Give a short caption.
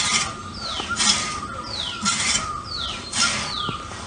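Two-man frame saw ripping a squared hardwood log lengthwise into planks.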